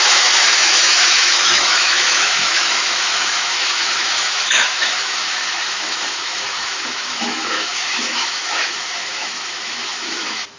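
Watery mustard-paste mixture sizzling as it goes into hot oil in a frying pan, loudest at first and slowly dying down as it is stirred with a spatula. A single sharp knock about halfway, and the sound cuts off suddenly near the end.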